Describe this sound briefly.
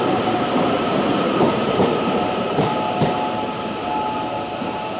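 JR West 207 series electric commuter train pulling into a station platform and braking, with repeated clacks of its wheels over rail joints.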